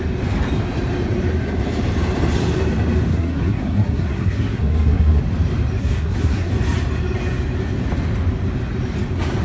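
Double-stack intermodal freight train passing close by: a steady heavy rumble of loaded well cars rolling on the rails, with a few sharper clacks of wheels over rail joints.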